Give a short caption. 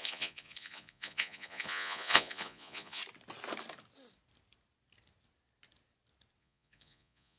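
Clear plastic toy packaging crinkling and crackling as it is handled, in two bursts of busy rustling with many sharp clicks.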